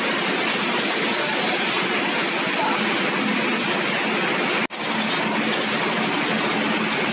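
Deutz 620 V12 engine running steadily, a loud, dense mechanical din. The sound drops out for an instant about four and a half seconds in.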